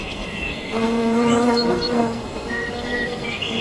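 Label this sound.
bumblebee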